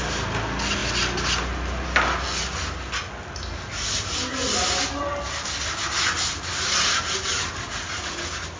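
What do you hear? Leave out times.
Wooden floor plank being rubbed and sanded by hand with a small block in quick repeated back-and-forth strokes, with a couple of sharper wooden knocks in between.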